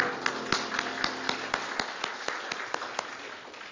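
A small group applauding by hand, with one nearby clapper keeping an even beat of about four claps a second. The clapping fades away near the end.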